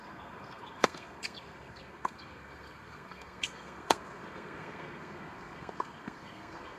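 Tennis rally on a hard court: a series of sharp pops from the ball being struck by rackets and bouncing, the two loudest about half a second in and midway through.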